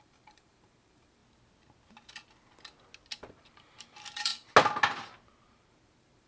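Metal hip flask being handled: scattered light metallic clicks and clinks, building to a louder clatter about four and a half seconds in as it is set down.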